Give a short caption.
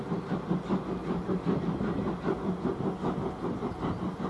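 C58 239 steam train passing.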